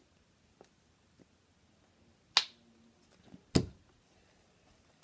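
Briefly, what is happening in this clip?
A few sharp clicks and a knock from handling a plastic lotion bottle.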